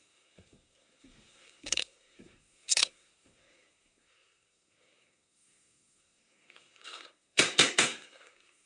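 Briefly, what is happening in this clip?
Paintball fire in a small wooden bunker.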